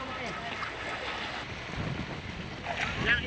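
Wind rumbling on the microphone outdoors, with faint voices in the background.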